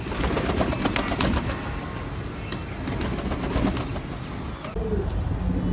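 Lahori Sherazi pigeons cooing, with coos coming in about four and a half seconds in, over a low rumble and scattered clicks.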